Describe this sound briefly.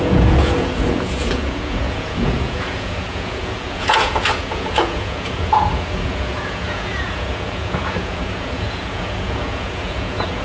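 A spatula scraping and knocking against a plastic mixing bowl as a wet bread pudding mix is scooped out into a foil baking pan.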